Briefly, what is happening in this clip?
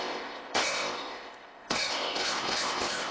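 Gunshots from a Commander-size 1911 pistol, each with a long echoing tail.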